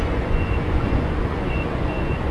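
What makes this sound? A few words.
reversing alarm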